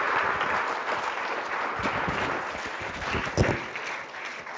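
A class of students applauding, thinning out toward the end, with one sharp thump about three and a half seconds in.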